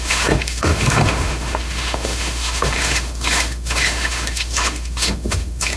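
Wooden spoon stirring sliced radish and cabbage in kimchi brine: irregular liquid splashes and sloshes with small clicks, the sharpest about half a second in.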